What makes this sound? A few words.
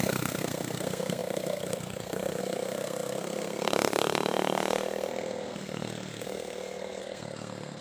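engine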